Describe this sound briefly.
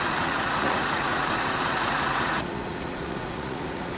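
An engine running steadily.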